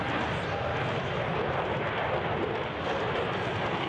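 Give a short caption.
Jet noise from a USAF F-16 Fighting Falcon in display flight.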